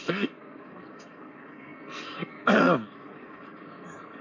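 Two brief non-word vocal sounds from a person, a short one just after the start and a louder one near the middle that falls in pitch, like a shout or a throat-clearing.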